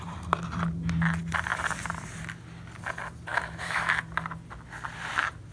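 Hard plastic toy animal figures and a small teacup being handled and set down on a wooden floor: soft scrapes and light knocks as they are slid and placed.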